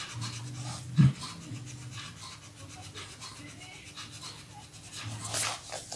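Paper blending stump rubbed in quick, faint scratchy strokes over coloured-pencil shading on paper, blending and softening the colour. A single low thump about a second in.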